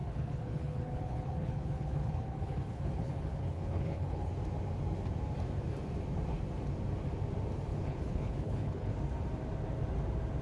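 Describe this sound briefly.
Inside a moving MTR East Rail Line R-Train electric train.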